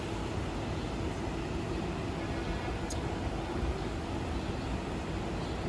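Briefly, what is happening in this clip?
City street traffic: a steady low rumble of cars passing and idling at an intersection.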